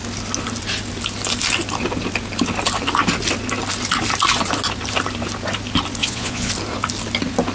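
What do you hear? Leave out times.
Close-miked eating sounds: chewing and wet mouth clicks of a person eating rice and mutton curry by hand, in many short irregular clicks over a steady low hum.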